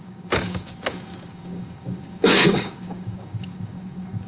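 Computer keyboard keys clicking sharply twice, about half a second and a second in, as a line of code is finished and saved. A short burst of noise, like a cough, comes about two and a half seconds in, over a faint steady hum.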